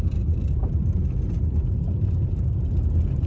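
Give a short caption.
Steady low rumble of a car driving on an unpaved dirt road, tyre and road noise heard from inside the cabin, with faint rattles.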